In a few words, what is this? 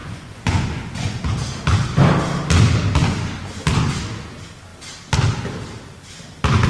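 thuds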